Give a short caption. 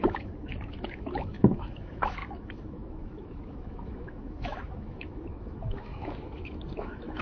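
Water lapping and sloshing against a plastic kayak, with scattered small splashes and knocks on the hull.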